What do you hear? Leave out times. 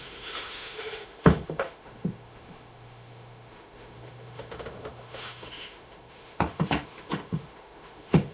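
Wooden parts of a bread bin being handled and fitted together.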